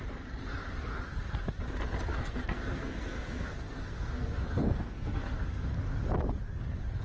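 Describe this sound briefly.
Downhill mountain bike, a 2022 Specialized Demo Race, ridden fast on a dirt trail: wind buffeting the microphone over the steady rumble of tyres on dirt. Several sharp knocks and rattles from the bike are heard as it hits bumps.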